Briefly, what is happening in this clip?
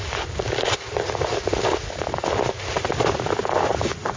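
Fishing setline being hauled up by hand out of an ice hole.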